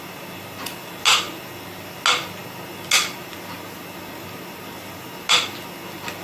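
Three sharp taps about a second apart, then a fourth about two seconds later, from the glass mixing bowl being knocked to shake the last of the spinach cake batter onto the baking tray.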